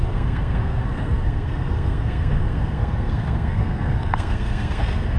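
The engine of Tankenstein, a homemade tracked truck, running with a steady low rumble while it is driven on a flatbed trailer.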